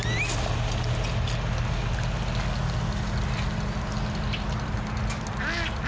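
A steady low hum, with ducks starting a quick series of quacks near the end.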